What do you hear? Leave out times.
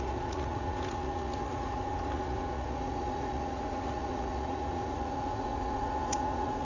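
Steady machine hum with a few constant tones, like a fan or motor running, under faint crinkles and ticks as a pioppino cluster is pulled off its grain spawn bag and set in a plastic tray.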